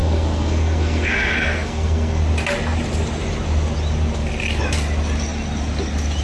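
Low, steady wind rumble on the microphone, with a few faint short squeaks and clicks.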